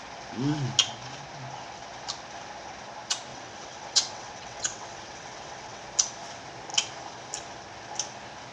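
Close-up eating sounds of someone chewing sour kamias (bilimbi) fruit: sharp wet clicks from the mouth at irregular spacing, about one a second. A short hummed 'mm' comes about half a second in.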